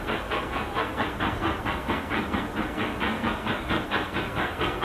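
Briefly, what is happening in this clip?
Durango & Silverton No. 473, a K-28 class 2-8-2 narrow-gauge steam locomotive, chuffing with fast, even exhaust beats and steam hiss, growing louder as it approaches.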